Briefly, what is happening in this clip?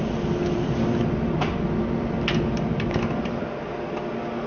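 Small sharp plastic clicks and taps as an Ethernet (RJ45) plug is fumbled and pushed into a PC's network port.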